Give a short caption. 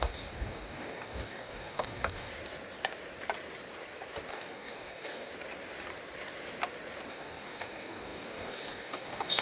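Scattered raindrops tick and patter sparsely.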